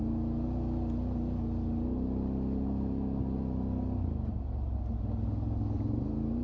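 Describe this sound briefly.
ATV engine running with the throttle opened and eased again and again.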